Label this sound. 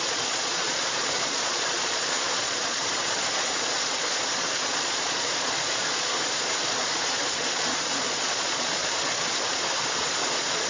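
water outflow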